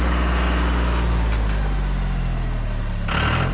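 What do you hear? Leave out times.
John Deere 5205 tractor's three-cylinder diesel engine running.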